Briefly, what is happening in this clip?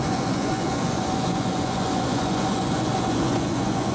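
Steady cabin noise of a Boeing 767-300ER in flight, heard from a window seat beside the wing engine.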